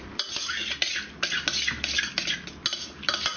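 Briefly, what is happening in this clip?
Metal spoon stirring marinated raw prawns in a stainless steel bowl.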